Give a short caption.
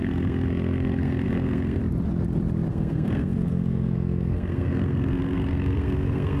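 Royal Enfield Classic 350's single-cylinder engine pulling a riding motorcycle along the road.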